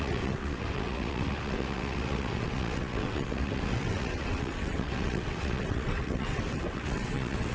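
Tractor engine running steadily as it drives through shallow floodwater, a dense, even low rumble.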